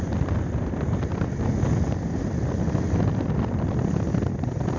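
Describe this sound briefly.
Strong wind rushing over the microphone over the steady run of a small fishing boat's outboard motor and its hull through the water at speed.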